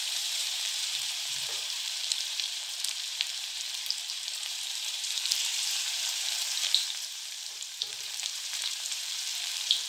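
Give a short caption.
Suji (semolina) fritters deep-frying in hot oil in a kadhai: a steady, dense sizzle with occasional sharp pops.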